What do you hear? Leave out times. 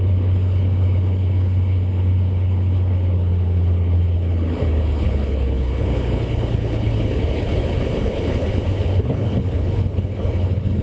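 Light aircraft's piston engine and propeller droning inside the cockpit during landing.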